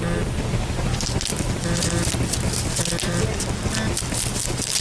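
A rabbit biting and chewing a crisp Chinese cabbage leaf: a run of quick crunches and tearing snaps that starts about a second in.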